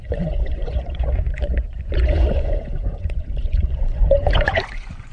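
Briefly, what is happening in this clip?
Water rushing and splashing around a camera carried down a waterfall and under the water.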